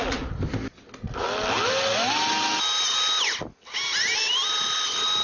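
Wagner D-168 CP cordless drill whining up to speed, running steadily, then winding down, twice, as it bores a hole in a thin clear plastic case. A short noisy burst comes first.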